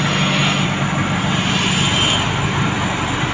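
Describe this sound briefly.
JCB backhoe loader's diesel engine running steadily as it digs.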